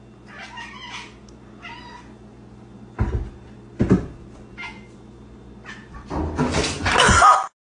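Domestic cat meowing several times, with two thumps as it paws against a refrigerator door. A louder, wavering meow comes near the end, over a steady low hum.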